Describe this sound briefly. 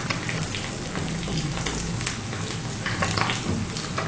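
A fried egg sizzling in melted butter in a skillet, a steady sizzle with frequent small crackles and pops.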